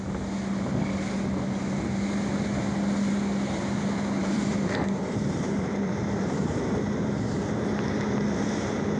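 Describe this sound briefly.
Jet ski engine running at steady speed while towing a banana boat, a constant drone holding one pitch, with wind on the microphone and water rushing past the hull.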